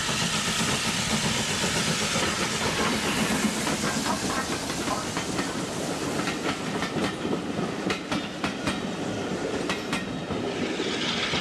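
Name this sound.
steam locomotive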